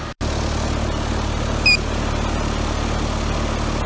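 ICP Carrier heat pump outdoor unit running in cooling mode: a steady low hum of the compressor and condenser fan. A short high chirp comes about two seconds in.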